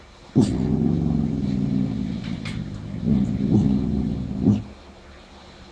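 A beagle making two long, low grumbling vocalizations, the first starting abruptly about half a second in and the second following after a short pause.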